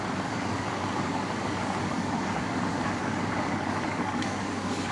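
Crawler bulldozer's diesel engine running steadily in the distance, under the crackle of gusty wind buffeting the microphone.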